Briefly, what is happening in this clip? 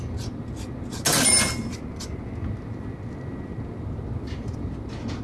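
Steady low rumble of a Shinkansen bullet-train cabin, with small clicks and crackles as a paper ice cream cup and its lid are handled and peeled open.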